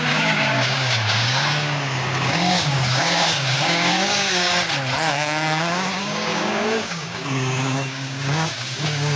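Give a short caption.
Rally car engine revving hard, its pitch climbing and dropping again and again as it accelerates, changes gear and brakes, with tyre squeal through the corners.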